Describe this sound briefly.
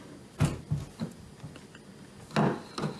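Raw potatoes being set down one by one on a wooden tabletop: a few dull thuds.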